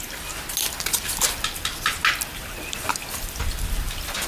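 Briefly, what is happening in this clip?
Marinated chicken pieces squelching wetly as they are pushed onto flat metal skewers, with scattered clicks of the steel skewers against a metal tray.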